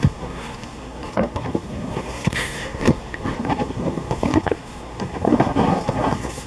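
Paper hockey stickers handled in a stack, each one slid from the back to the front: a few sharp paper clicks and snaps, a short rustle, and paper rubbing on paper near the end.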